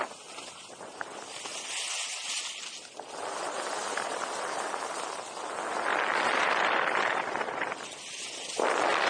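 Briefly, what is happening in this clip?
Skis scraping and carving across packed piste snow through a series of turns.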